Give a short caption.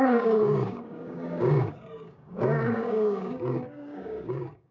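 Male lion roaring.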